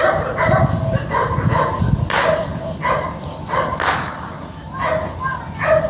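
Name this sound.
dog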